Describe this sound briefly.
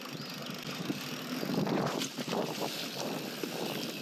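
YT Jeffsy full-suspension mountain bike ridden fast down dirt singletrack: tyre rumble on dirt and leaves with the bike rattling and knocking over bumps, and wind rushing over the camera microphone.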